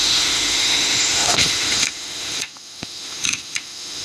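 Steady high-pitched insect chirring over a faint outdoor hiss, broken by several sharp clicks between about one and a half and four seconds in; the chirring grows fainter after the click about two and a half seconds in.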